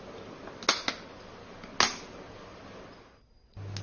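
Sharp plastic clicks from handling a glass food container with a snap-lock lid: a quick pair, then one more about a second later. Near the end a steady low hum starts.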